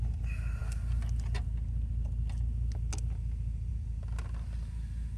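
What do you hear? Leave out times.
Bentley Continental's twin-turbo W12 engine idling steadily, a low even rumble, with a few light clicks over it.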